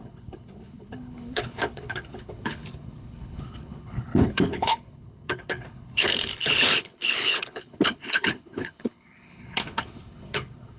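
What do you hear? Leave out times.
Steel combination wrench clicking and clinking on the strut-to-knuckle bolts: a run of sharp, irregular metal clicks.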